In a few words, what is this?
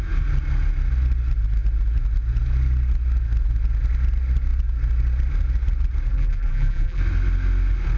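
buggy engine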